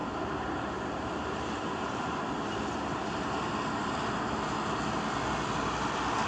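Steady road and wind noise heard inside a car travelling at highway speed, with one brief low bump near the end.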